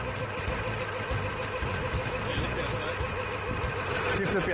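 A 3D-printed six-cylinder radial air compressor running steadily with a hum and a whine of several steady tones. It is pumping air into a soda-bottle tank against rising pressure.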